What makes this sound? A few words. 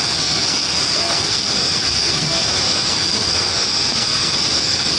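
stream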